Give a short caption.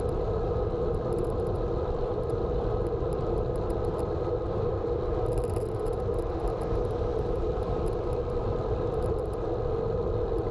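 Steady rush of wind and road rumble picked up by a camera mounted on the handlebar of a moving bicycle.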